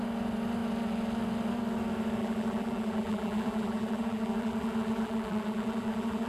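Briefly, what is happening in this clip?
Hubsan X4 Pro H109S quadcopter's motors and propellers humming at a steady pitch as it flies home on automatic return-to-home, with one brief dip in pitch late on.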